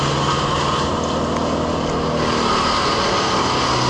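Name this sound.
engine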